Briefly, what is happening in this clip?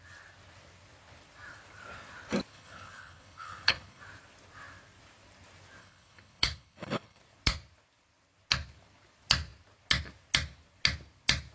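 A knife's red-hot tang being driven down into a wooden handle that rests on a block.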